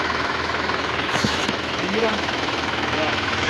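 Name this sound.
diesel engine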